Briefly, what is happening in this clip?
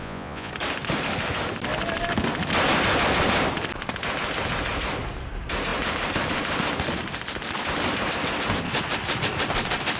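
Blank-fire gunfire from a WWI battle reenactment.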